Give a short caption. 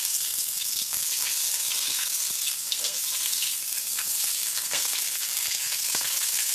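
Giant mealworms (superworms) deep-frying in oil heated to about 300 °C: loud, steady sizzling and crackling of the hot oil.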